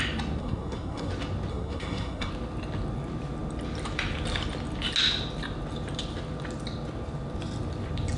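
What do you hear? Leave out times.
Close-up chewing of mussel meat, with a few sharp clicks and clacks of mussel shells as they are picked from the platter and handled.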